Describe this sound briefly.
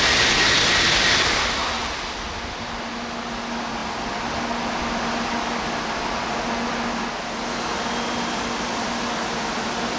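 N700A Shinkansen trains passing at high speed, around 270–280 km/h, one after another.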